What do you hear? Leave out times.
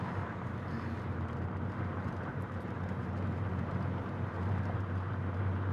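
Car driving, heard from inside the cabin: a steady engine hum over road and tyre noise.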